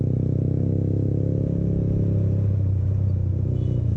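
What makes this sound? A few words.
motorcycle engine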